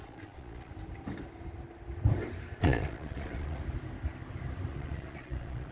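Low steady hum of a distant electric locomotive running, under a rumble of wind on the microphone, with two sharp thumps about half a second apart a little before halfway.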